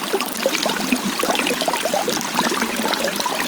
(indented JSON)
{
  "title": "Walking Holme Outflow",
  "date": "2011-04-19 02:23:00",
  "description": "Two pipes letting water out ofDigley Reservoir.",
  "latitude": "53.56",
  "longitude": "-1.83",
  "altitude": "221",
  "timezone": "Europe/London"
}